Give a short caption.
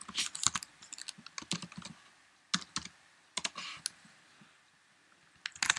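Keystrokes on a computer keyboard, typed in irregular bursts with short pauses between them.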